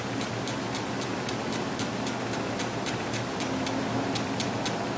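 Staedtler pigment liner fine-tip pen flicking quick short strokes on paper: faint, scratchy ticks about four a second that stop a little before the end.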